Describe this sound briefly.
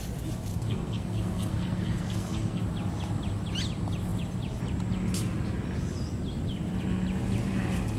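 Rural outdoor ambience.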